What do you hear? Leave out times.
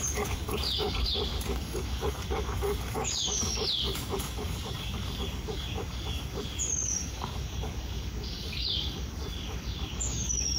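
Golden retriever panting, with wild birds calling.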